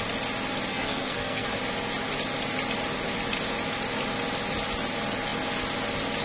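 Slow, light rain falling on tree leaves: a steady hiss with scattered drip taps.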